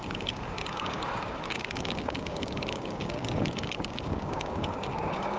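Wind buffeting and crackling on the microphone over the engine of a BMW 5 Series GT revving in the distance as the car slides sideways through deep snow toward the listener.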